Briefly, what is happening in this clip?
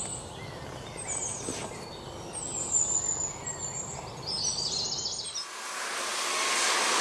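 Birds chirping and calling in short scattered phrases.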